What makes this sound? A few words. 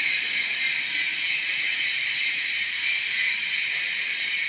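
metal grinder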